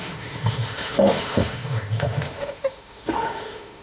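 Knocks and light scraping as the metal chassis of an Ibanez TSA15 tube amp head is slid out of its cabinet by hand: one sharp knock about a second in, then a few lighter clicks and knocks.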